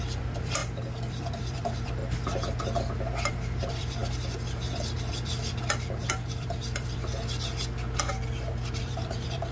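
Metal fork stirring and scraping a thick butter-and-flour roux in a stainless steel saucepan, with repeated scrapes and a few sharper clinks against the pan, over a steady low hum.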